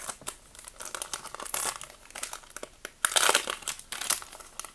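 Foil wrapper of a Japanese Pokémon card booster pack crinkling as it is handled and torn open, with a louder stretch of crackling about three seconds in.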